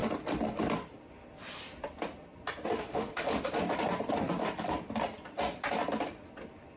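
Razor scraping a clear plastic storage tub, shaving off the burrs left around freshly drilled air holes: quick scratchy strokes in a short run near the start, then a longer run from about two and a half seconds in.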